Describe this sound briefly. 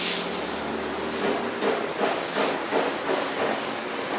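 Sponge applicator rubbing over car window glass, scrubbing in a foaming acid cleaner to lift water-spot stains. The strokes come unevenly.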